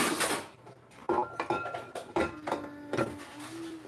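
Stainless-steel stand-mixer bowl clanking and scraping as it is handled and its sides are scraped down with a spatula. Two sharp knocks in the middle, the first ringing briefly.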